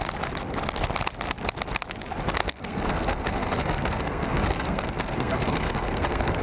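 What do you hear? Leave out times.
Mountain bike ridden fast over a dirt and grass track, heard from a bike-mounted camera: steady wind rush over the microphone and tyre rumble, broken by frequent knocks and rattles as the bike goes over bumps.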